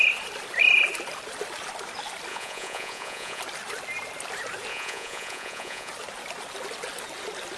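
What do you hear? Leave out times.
A small stream flowing steadily, with birds chirping over it in four short bursts of quick repeated high notes.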